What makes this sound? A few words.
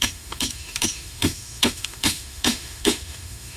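machete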